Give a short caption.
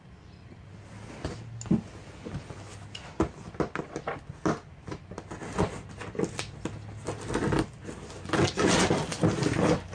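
A cardboard shipping box being handled, with scattered taps, knocks and scrapes on the cardboard. There are a few longer stretches of scraping and tearing as scissors cut through the packing tape.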